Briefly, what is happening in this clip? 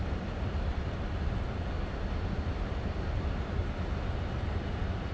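Steady flight-deck noise of a Boeing 747-400 on final approach: a low rumble of airflow and engines under an even hiss, unchanging throughout.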